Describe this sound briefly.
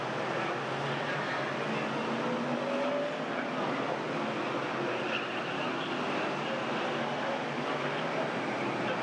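BriSCA F1 stock cars' V8 race engines running around the track, a steady loud din with a voice talking over it.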